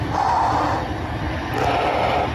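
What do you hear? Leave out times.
A person's voice making play creature noises for toy reptiles in a fight.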